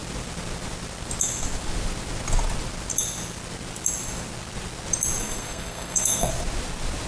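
Computer mouse button clicking about six times, roughly once a second, as line segments are picked one by one to trim them in a CAD drawing.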